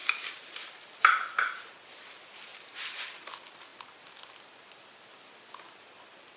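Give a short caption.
Handling noises from a plastic glove and a paint cup: scattered crinkles, rustles and small clicks.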